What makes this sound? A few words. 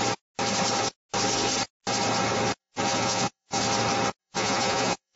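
recording hiss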